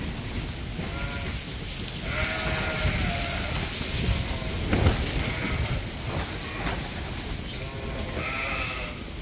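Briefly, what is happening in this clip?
Dorset lambs and sheep bleating.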